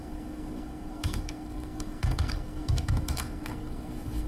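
Computer keyboard being typed on in a few short bursts of keystrokes, over a faint steady hum.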